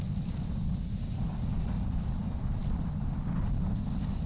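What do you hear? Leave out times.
Heavy wind buffeting an action camera's microphone at riding speed, a dense low rumble, with the snowboard's edges scraping and hissing over packed snow.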